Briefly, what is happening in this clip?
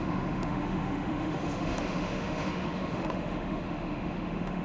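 Diesel locomotive engine running with a low drone that fades steadily as it moves away, over general rail-yard background noise.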